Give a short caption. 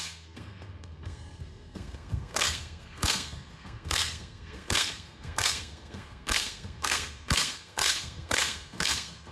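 GSG 522 semi-automatic .22LR rifle firing.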